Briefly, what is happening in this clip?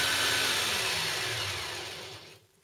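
Taurus electric food chopper running, its blades grinding Maria biscuits into crumbs with a steady whine.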